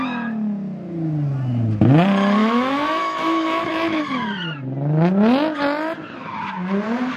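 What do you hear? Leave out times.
A car drifting or doing donuts: the engine is held at high revs, its pitch dropping and climbing again over and over, with tires squealing against the pavement.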